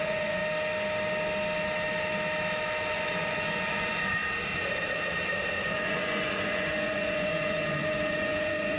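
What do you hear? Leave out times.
CNC router spindle running with a steady high whine while its spiral bit cuts through wood, with the rasp of the cut beneath.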